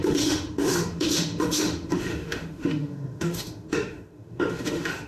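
A steel ladle scraping and knocking against the side and bottom of a metal pressure-cooker pot as beef trotters in thick masala are stirred and fried, about two or three strokes a second, with a short pause a little after three and a half seconds in.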